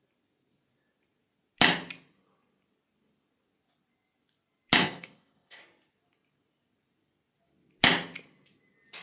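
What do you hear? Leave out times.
KWC Python 357 CO2 airgun revolver firing 4.5 mm BBs.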